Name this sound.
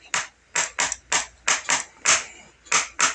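clicking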